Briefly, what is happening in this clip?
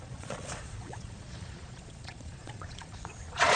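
Water splashing as a person ducks under the river surface.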